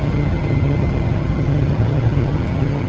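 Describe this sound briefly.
Yanmar G900is portable inverter generator running steadily, a low even engine rumble with a faint high whine.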